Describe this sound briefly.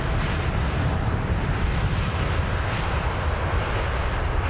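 Twin jet engines of a Boeing 787 Dreamliner at takeoff thrust on its takeoff roll: a loud, steady jet noise with a deep rumble and a faint whine.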